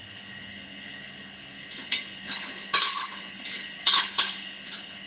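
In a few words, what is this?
freeze dryer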